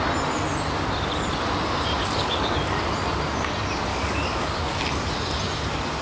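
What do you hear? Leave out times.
Royal Scot class steam locomotive 46115 Scots Guardsman approaching tender-first in the distance with its train: a steady low rumble. Small birds chirp now and then.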